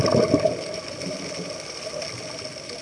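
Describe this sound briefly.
Scuba diver breathing through a regulator underwater.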